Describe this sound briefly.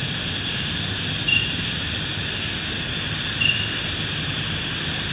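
Chorus of night insects, a steady high-pitched buzz.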